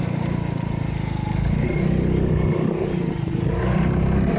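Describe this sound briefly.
Dirt bike engine running while riding, its pitch rising and falling with the throttle.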